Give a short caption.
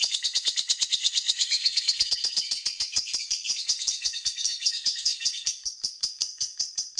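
Lovebird's long rapid chattering trill ('ngekek').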